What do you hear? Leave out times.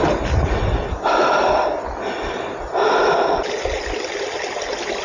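A person breathing hard from exertion.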